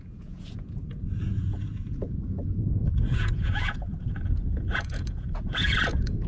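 Fishing reel sounding in short rasping bursts, about two a second, from about two and a half seconds in, with a fish pulling on the line and bending the rod.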